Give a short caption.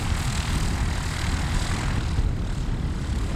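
Light propeller aircraft's piston engine running steadily and loudly close by.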